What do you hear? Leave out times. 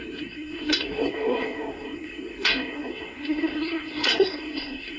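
Popcorn kernels popping inside a popcorn popper with a clear dome lid: about six sharp pops at irregular intervals, some ticking against the lid, over a faint steady hum.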